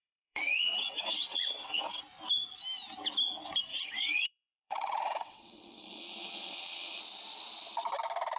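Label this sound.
birds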